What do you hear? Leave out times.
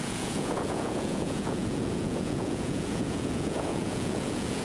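Ocean surf breaking and washing steadily, with wind buffeting the microphone.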